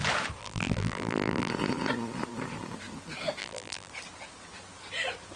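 A Jack Russell terrier growling as it leaps and snaps at a hand, with a sharp knock and rustling as it jumps. The loud part lasts about two and a half seconds, then only a few faint short sounds follow.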